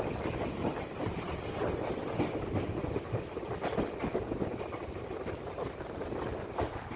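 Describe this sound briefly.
Passenger train coach running along the track, its wheels rumbling on the rails with irregular sharp clacks over rail joints and points, heard from the open side of the moving coach.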